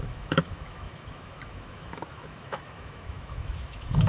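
A couple of knocks and small splashes in a plastic basin of rinse water, then the water poured out of the basin, splashing onto concrete for about a second near the end.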